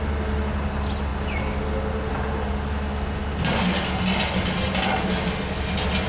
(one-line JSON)
{"title": "Sikorskiego, Gorzów Wielkopolski, Polska - Renovations in the city.", "date": "2020-04-23 15:44:00", "description": "Noises of the renovation works in the city centre. Some heavy machinery in the background.", "latitude": "52.73", "longitude": "15.23", "altitude": "25", "timezone": "Europe/Warsaw"}